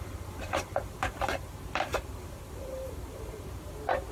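A metal spoon clicking and scraping against a plastic measuring jug as clear glue is scraped out: a few short sharp clicks in the first two seconds and one more near the end.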